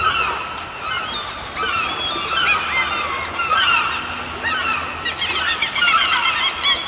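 A flock of birds calling: many short, overlapping calls, each dropping in pitch, repeating several times a second.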